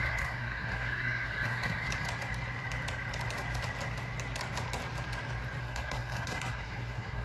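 Model freight train cars rolling past on the track: a rapid, irregular clicking of wheels over the rail joints over a steady low hum, with a higher tone fading out in the first couple of seconds.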